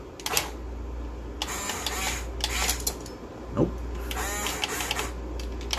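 Electric gear motors of a Huina 1/14-scale RC excavator whirring in short runs, starting and stopping as the arm and grabber are worked to pick something up.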